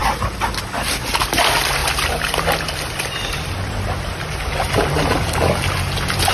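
A pit bull wading through a shallow, rocky creek, its paws making irregular sloshes and splashes in the water.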